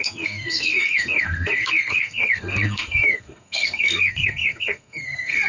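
Lovebird chattering: a fast run of short, repeated chirps, about four to five a second, that breaks off briefly twice.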